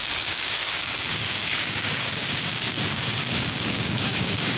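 Fire hose spraying a strong jet of water onto a fire: a steady rushing hiss of water.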